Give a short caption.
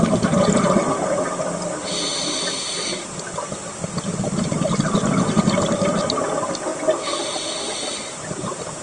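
Scuba diver breathing through a regulator underwater, about six breaths.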